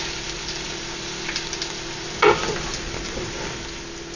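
Potato and carrot chunks sizzling as they fry in butter with onions in a metal pot, stirred with a wooden spoon. One sharp knock, the spoon striking the pot, comes about two and a half seconds in.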